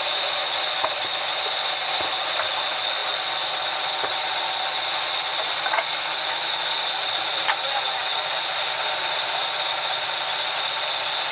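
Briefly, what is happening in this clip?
Vertical band saw mill running, its blade ripping lengthwise through a large log with a steady, high-pitched whirring hiss.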